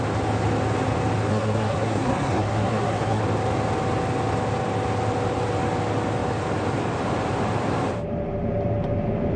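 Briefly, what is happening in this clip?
Fendt Ideal 7T combine harvester running steadily, a dense mechanical noise with a steady whine on top.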